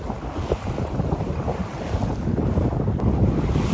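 Wind buffeting the microphone on a sailboat under way, a gusty low rumble, with sea water washing along the hull.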